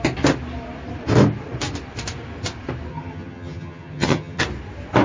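Sharp clicks and knocks from handling an angle grinder and working a small screwdriver on its plastic housing, about ten in all, the loudest knock about a second in.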